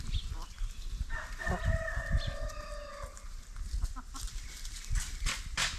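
A rooster crowing once, a single drawn-out call of about two seconds, over low thumps and short rustling clicks.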